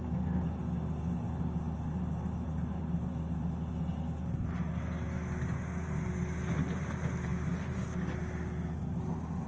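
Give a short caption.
Tata Hitachi crawler excavator's diesel engine running steadily under working load as the arm and bucket dig, with a steady hydraulic whine and occasional knocks.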